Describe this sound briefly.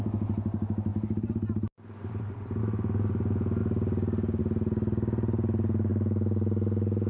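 Motorcycle engine running at a steady speed close by, with an even, unchanging note.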